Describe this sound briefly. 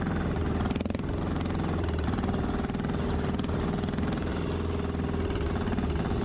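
Engine of a motorised outrigger boat (bangka) running steadily while under way.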